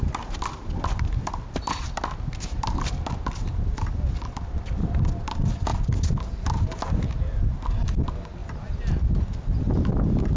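One-wall handball rally: a rubber handball slapped by hand and smacking off a concrete wall, with sneakers scuffing and running on the concrete court. The sharp hits come irregularly throughout.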